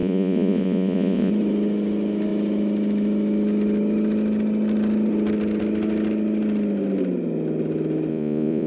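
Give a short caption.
Electric motor and gear drivetrain of a Traxxas TRX-6 6x6 RC crawler whining steadily as it crawls through loose sand.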